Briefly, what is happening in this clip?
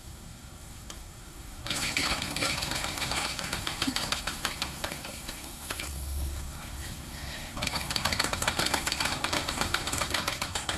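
Mamod TE1A miniature steam traction engine running, its single oscillating cylinder giving a fast, even chuffing with a light metallic rattle.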